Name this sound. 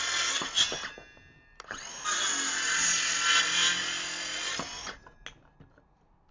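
circular saw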